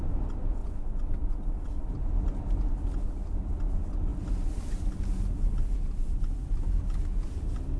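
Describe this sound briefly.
Steady low rumble of engine and road noise heard from inside a moving car's cabin while the car tows a caravan.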